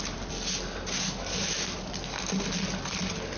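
Bark orchid potting mix rustling and crunching as fingers press it down into a small plastic pot, in a few irregular scratchy rustles.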